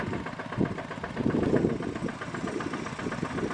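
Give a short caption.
Single-cylinder diesel engine of a Kubota RT140 two-wheel walking tractor running under load while pulling a heavily loaded straw trailer, a steady fast chugging with a few louder surges.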